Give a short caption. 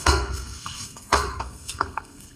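A hand kneading and gathering soft coriander and gram-flour dough in a steel plate: fingers scrape and rub against the metal, with several sharp knocks on the plate.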